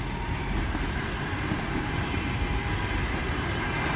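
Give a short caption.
Passenger train coaches rolling past: a steady rumble of wheels on rails.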